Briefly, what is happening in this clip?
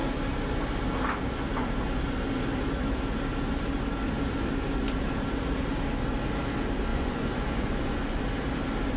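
Ship's machinery running with a steady drone and a constant low hum, with a few faint clanks now and then.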